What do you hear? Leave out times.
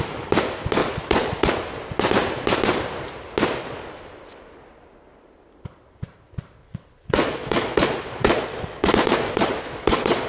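Fireworks going off: a few faint launch pops.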